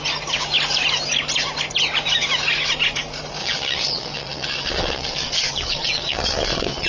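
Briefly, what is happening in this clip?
Small birds chirping and calling around a waterhole, many short overlapping chirps going on throughout, over a faint steady low hum.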